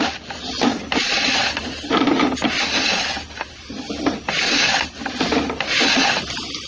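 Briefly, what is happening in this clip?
Sewer inspection camera and its push cable being fed down a drain pipe: continual irregular rubbing and scraping with frequent sharp clicks and knocks as the camera head drags along the pipe walls and over joints.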